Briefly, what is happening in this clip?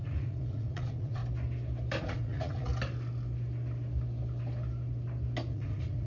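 Metal tongs clicking and knocking against a hard surface as a towel is pushed over a spill.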